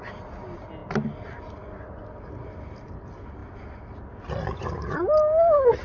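Central Asian Shepherd dog (Alabai) giving a rough noisy burst and then a long, loud whine that rises and falls, about four and a half seconds in. A single sharp click about a second in.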